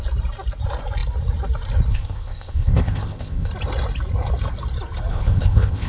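Wind buffeting the microphone: a rough, uneven low rumble, with faint short chirps and ticks above it.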